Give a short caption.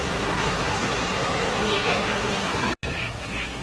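Outdoor field ambience.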